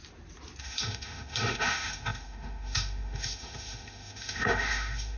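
Kitchen handling sounds: scattered light clicks and taps over a low steady hum, with one sharper click near the end.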